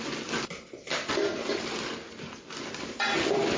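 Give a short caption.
Bakeware and plastic kitchen gadget parts being handled during unboxing. There is irregular clattering and knocking of a metal muffin tin and loaf pan and the clear plastic pieces of a vegetable shredder, mixed with rustling of packaging.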